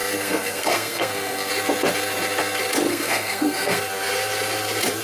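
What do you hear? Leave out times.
Small electric motor of an HO-scale model vehicle running with a steady whine and hum, its pitch wavering slightly.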